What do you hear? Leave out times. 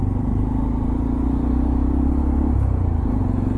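Honda Monkey 125's single-cylinder four-stroke engine idling.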